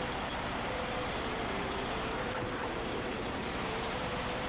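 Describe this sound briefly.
Steady rumble of semi-truck diesel engines running close by, with a faint hum that steps back and forth between two pitches.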